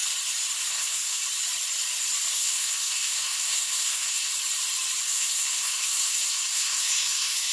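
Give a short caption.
Horizontal band sawmill blade ripping lengthwise through a large log.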